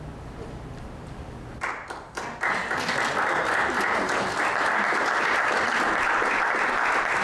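Audience applauding: a few scattered claps about two seconds in, building at once into steady applause from the whole room.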